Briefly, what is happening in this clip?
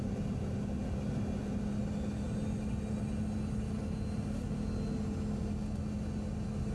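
Cabin noise of a Boeing 717-200 on approach: a steady rush of airflow and the rear-mounted Rolls-Royce BR715 turbofans, with a constant low hum.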